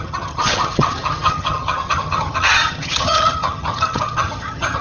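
Chickens clucking in a series of short calls, with a single sharp knock about a second in.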